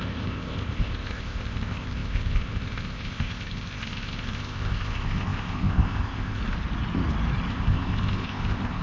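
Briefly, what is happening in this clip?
Steady low rumble of wind on the microphone and wheels rolling over paving while riding along a path.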